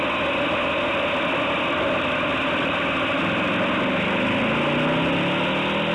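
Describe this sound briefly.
Motorcycle engine under way on a winding mountain road, with heavy wind rushing over the camera microphone.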